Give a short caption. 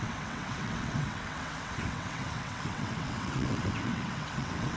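A PKP EP09 electric locomotive at the head of an express train, heard with irregular swells of low rumble.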